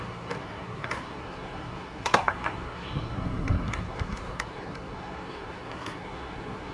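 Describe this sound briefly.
Small sharp clicks and taps of a screwdriver and fingers on a laptop motherboard as the processor socket is unlocked and the CPU is lifted out.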